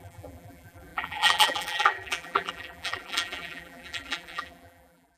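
Metal clinking and clicking as a bolt and thick washer are worked through a factory LSA belt tensioner into its billet aluminium bracket, in a quick irregular run of small metallic taps. The sound cuts off to silence just before the end.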